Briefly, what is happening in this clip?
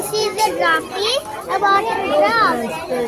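Young children's voices chattering all around at once, a steady hubbub of overlapping kids' talk and calls.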